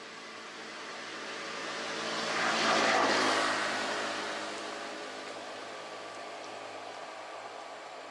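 A vehicle passing by: a rushing noise that swells to its loudest about three seconds in, then slowly fades away.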